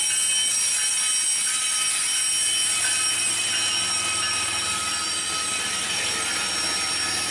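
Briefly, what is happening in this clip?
Union Pacific freight train's diesel locomotives rolling past through a tight curve, with a steady rumble and the wheels squealing against the rail in thin high ringing tones.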